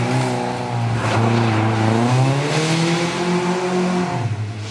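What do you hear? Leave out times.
Škoda Felicia rally car's engine revving hard through the gears as it drives past at speed, its pitch climbing and dropping again with each gear change and lift.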